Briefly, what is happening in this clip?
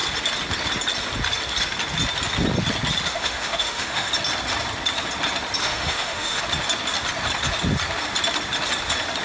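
Nine-spindle braiding machine running, its bobbin carriers circling the track in a steady, fast mechanical clatter as it braids cord.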